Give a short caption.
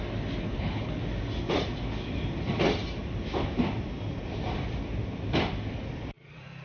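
Passenger train running, heard from inside the coach: a steady rumble with repeated sharp clacks of the wheels over rail joints.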